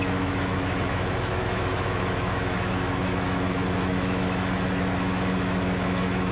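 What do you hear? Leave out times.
2020 Hustler Fastrak 54-inch zero-turn mower running steadily while cutting grass: a constant engine drone whose low tones swell and fade slightly.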